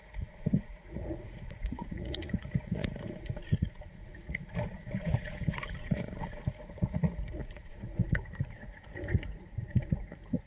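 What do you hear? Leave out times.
Water gurgling and sloshing around a GoPro camera in the sea, with irregular dull knocks and surges.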